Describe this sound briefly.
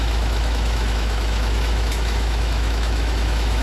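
Vehicle engine idling steadily, with an even hiss of fuel being pumped through a nozzle into the tank.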